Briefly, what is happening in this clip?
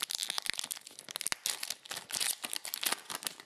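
Foil wrapper of an Upper Deck Series 1 hockey card pack crinkling and tearing as it is pulled open by hand, a dense irregular crackle throughout.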